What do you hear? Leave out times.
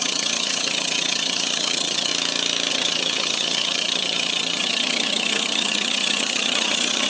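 International Harvester Cub Cadet garden tractor's engine running steadily under load as it drags a weight sled in a tractor pull.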